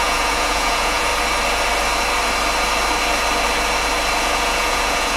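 Steady hiss with a faint constant hum and thin whine underneath, the background noise of the ROV's recording setup; no distinct sound stands out.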